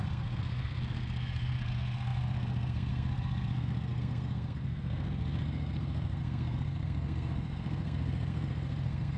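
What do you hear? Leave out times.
Ducati Panigale V2 sport bike's L-twin engine idling steadily, a deep, even running sound with no revving.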